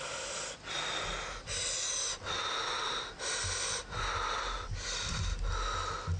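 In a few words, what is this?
breathing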